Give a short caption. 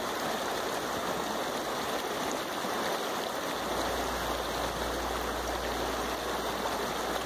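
Fast, shallow mountain creek rushing over rocks: a steady, unbroken rush of water.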